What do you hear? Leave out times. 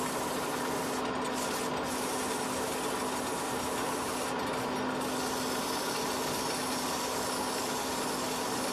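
Wood lathe running with a steady hum while a hand-held tool or abrasive is pressed against the spinning wooden workpiece, giving a continuous scraping of wood.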